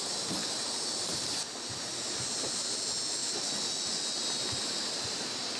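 Steady high-pitched chorus of insects buzzing in swampy Florida woods, dropping a little in level about one and a half seconds in.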